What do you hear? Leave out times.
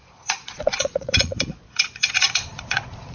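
Metal wrench working a bolt on a motorcycle engine: a series of sharp metallic clicks and clinks.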